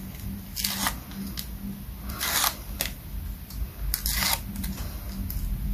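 Backing paper being peeled off strips of adhesive tape on a paper card panel: several faint, short rustles and crackles.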